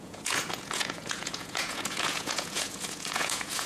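A small resealable plastic bag crinkling as it is pulled open and handled, starting with a sharp crackle about half a second in and then irregular crackles.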